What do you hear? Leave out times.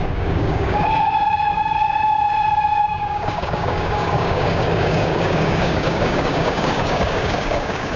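Ol49 steam locomotive working a passenger train as it approaches.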